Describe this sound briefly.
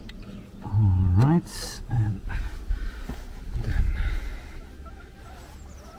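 Hands working at the fuse box and wiring in a van's engine bay.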